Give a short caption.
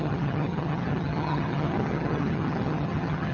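Steady low outdoor background rumble.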